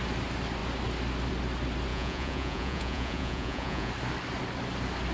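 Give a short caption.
Tour boat's motor running steadily with a low drone as the boat cruises, over the wash of water along the hull and wind on the microphone.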